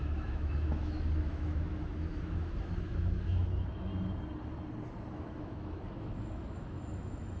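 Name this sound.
traffic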